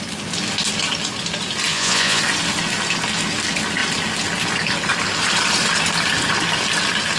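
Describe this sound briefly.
Cornstarch-coated chub mackerel frying in hot oil in a non-stick pan.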